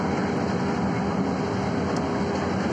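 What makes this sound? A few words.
vehicle horn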